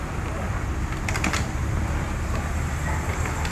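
A few light clicks and taps of hard plastic as hands work inside the white plastic planter fittings and pull the black irrigation tubing through them, over a steady low hum. A small cluster of clicks comes about a second in.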